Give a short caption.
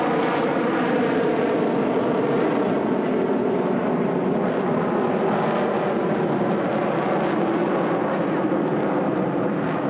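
Jet engines of the Black Eagles' formation of KAI T-50B Golden Eagle jets, a steady loud roar passing overhead.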